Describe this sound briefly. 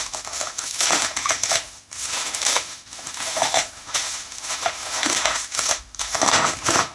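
Long acrylic nails tapping and scratching on a plastic poly mailer package, with the plastic crinkling as it is handled.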